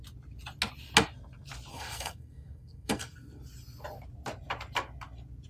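Sheets of plain paper being loaded into the input tray of an HP DeskJet 3634 printer: faint paper rustling and a few light plastic clicks and taps, the sharpest about a second in.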